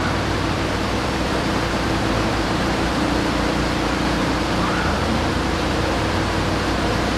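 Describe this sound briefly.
Steady rush of water pumped into and circulating through fish-farm tanks, with a low hum of pump motors underneath.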